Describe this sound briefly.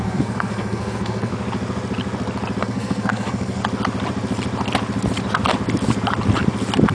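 Horse's lips and tongue working close to the microphone.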